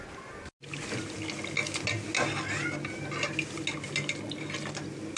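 Metal ladle stirring and scooping meat in a pot of broth, starting about half a second in, clinking against the metal pot several times with the sharpest clink near the end, over a steady low hum.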